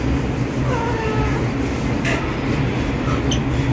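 A cat meowing once, a short call about a second in, with a brief click a little after two seconds.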